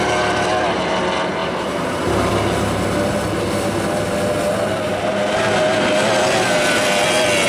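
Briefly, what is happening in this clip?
Racing powerboat engines running hard on the water, a dense steady drone with a wavering pitch.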